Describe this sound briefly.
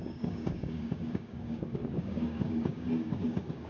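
InterCity 225 train, a Class 91 electric locomotive hauling Mark 4 coaches, passing along the platform. Its wheels click and clack over the rail joints, over a steady low hum.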